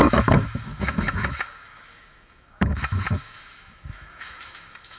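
Two bursts of sharp clicks and knocks: a quick run of them lasting about a second and a half, then a shorter burst about three seconds in, followed by faint scattered clicks.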